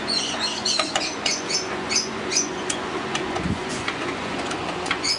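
A run of small sharp clicks and knocks from plastic connectors and metal parts being handled inside a desktop computer case as the IDE ribbon cable is fitted to the motherboard. A steady low hum runs underneath, and there is one dull thump a little before four seconds in.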